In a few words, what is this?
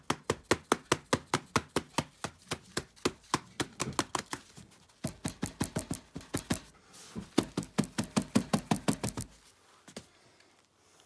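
concrete mold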